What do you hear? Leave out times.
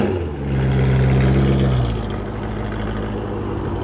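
BMW E92 M3's S65 V8 with a cat-less Valvetronic Designs mid-pipe and Borla ATAK axle-back exhaust, driving off slowly.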